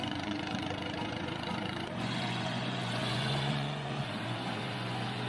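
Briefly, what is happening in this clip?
A motor running steadily.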